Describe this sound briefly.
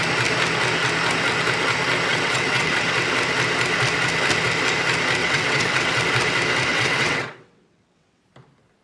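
Easymaxx compact sewing machine's small electric motor running steadily as it stitches through t-shirt fabric, with a fast, even needle rhythm.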